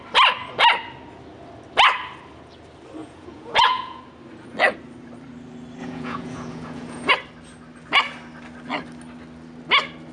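Puppies barking: about ten short, high-pitched barks at uneven intervals.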